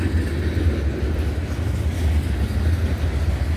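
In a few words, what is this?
freight train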